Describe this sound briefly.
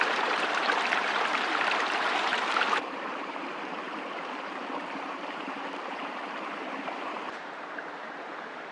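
Shallow stream running over rocks: a steady rush of water.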